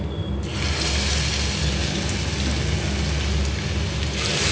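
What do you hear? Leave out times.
Vegetable pakoras frying in hot oil in a frying pan.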